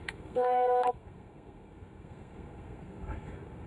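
Phone on-screen keyboard taps, two quick clicks, then a short, loud, buzzy horn-like tone lasting about half a second and ending in a click, as the message is sent.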